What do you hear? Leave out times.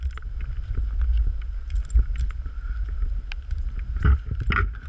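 Rope-climbing gear clicking and rattling as a climber ascends a single rope, over a steady low rumble of wind and handling on the microphone.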